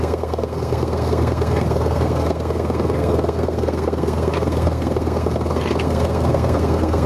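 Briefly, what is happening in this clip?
Cessna 172's piston engine and propeller running at a steady low power while the plane taxis, heard from inside the cabin as a constant low drone.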